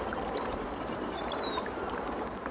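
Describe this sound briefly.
Gentle lapping of river water: a soft, steady wash with a few faint ticks.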